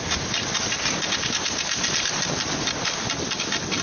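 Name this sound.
skis on snow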